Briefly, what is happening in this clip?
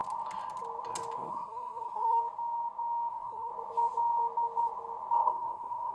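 Morse code (CW) signals received on a homebuilt 1Watter QRP transceiver: two stations keying at once at different pitches, a higher tone and a lower one, the lower station interfering right next to the frequency. Beneath them is a steady band of receiver hiss narrowed by an audio filter.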